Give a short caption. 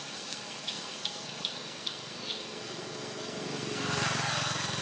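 Motorbikes passing on a road, each swelling and fading away.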